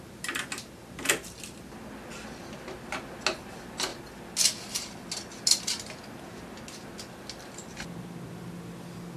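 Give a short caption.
Metal film splicer worked by hand: a run of sharp clicks and clacks from its lever and parts.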